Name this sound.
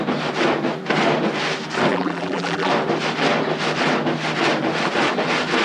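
scrubbing brush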